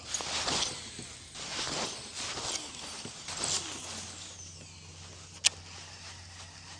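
Rod and reel handling in a kayak: uneven mechanical whirring and knocks in the first half, a single sharp click about five and a half seconds in, then a steady low hum.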